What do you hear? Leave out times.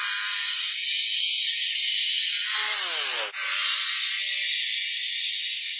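Two-stroke chainsaw engine running at high revs.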